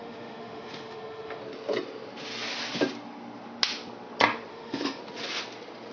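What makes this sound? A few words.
asparagus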